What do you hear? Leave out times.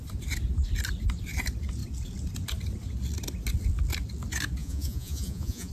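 Knife blade shaving a wooden arrow shaft: an irregular run of short, quick scraping strokes over a low rumble.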